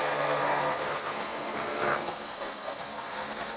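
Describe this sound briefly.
Pressure washer spraying, its jet hissing against a car's rusted floor pan over the steady hum of the washer's pump motor.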